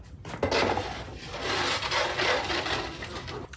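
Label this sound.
baking pan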